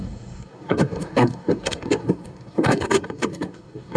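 Metal fittings clinking and clicking as a brass ball valve and a metal spray wand are handled and threaded together, a string of irregular sharp taps, loudest about three seconds in.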